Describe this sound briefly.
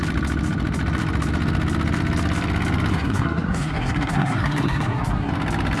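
Two-wheel walking tractor's single-cylinder diesel engine running steadily under load with fast, even firing beats, as it pulls a trailer of rice sacks through deep mud.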